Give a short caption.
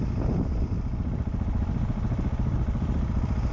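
Motorcycle engine running as the bike is ridden slowly along a rough dirt lane.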